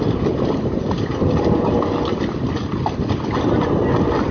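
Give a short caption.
Harbour background noise: a steady low rumble with scattered light clicks and knocks.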